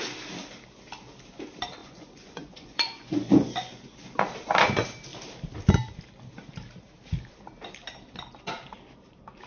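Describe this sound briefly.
Eating utensils clinking and scraping against bowls and plates at a meal.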